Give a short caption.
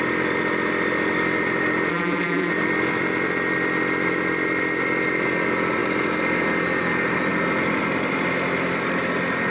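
Compact utility tractor's engine idling steadily.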